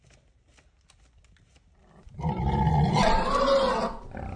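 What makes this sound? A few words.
animal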